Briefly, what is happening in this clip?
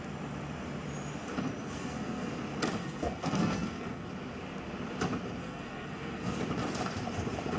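Front-loading residential garbage truck at work. Repeated clanks and bangs from the cart-handling gear come first.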